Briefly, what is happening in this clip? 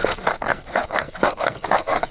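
Stone roller of a shil-nora (flat grinding stone) rubbed rapidly back and forth over seeds on the stone slab, crushing them to paste: a steady gritty scraping rhythm.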